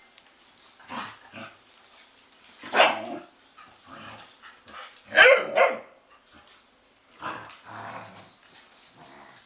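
Several young dogs play-fighting, with short barks and growls coming in bursts; the loudest barks are about two and a half seconds in and a quick pair about five seconds in.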